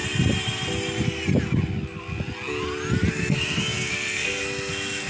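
Small electric motors of a battery-powered ride-on toy jeep whining as it drives, the whine sliding up and down in pitch with speed. Several dull low thumps come through, the loudest about a second in.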